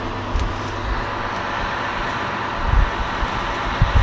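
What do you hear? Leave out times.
A steady low mechanical hum.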